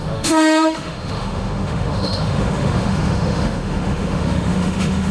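A single short, loud horn blast from the diesel railcar about half a second in, a clear pitched tone. Then the railcar runs on with a steady low rumble of its engine and wheels on the track.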